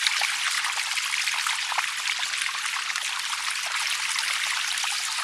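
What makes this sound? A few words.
waterfall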